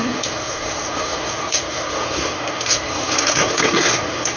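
A roll of white adhesive tape being pulled out and handled: scattered sharp crackles and clicks, thickening into a quick cluster about three to four seconds in.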